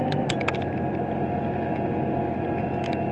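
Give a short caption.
Tractor running steadily under load while pulling a soybean planter, heard from inside the cab: an even engine hum made of several steady tones.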